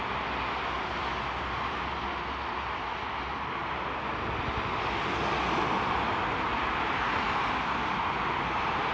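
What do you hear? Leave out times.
Heavy motorway traffic.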